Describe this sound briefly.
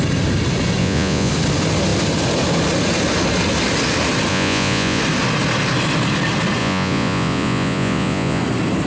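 Freight train's boxcars rolling past at close range: a steady, loud noise of steel wheels running on rail.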